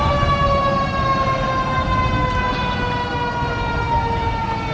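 Emergency vehicle siren sounding one long wail: it peaks right at the start, then slowly falls in pitch.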